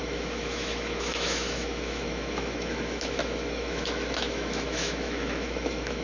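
A large hardcover book being lifted from its box and opened: soft rustles of paper and cover, with a few light taps and clicks scattered through, over a steady low hum.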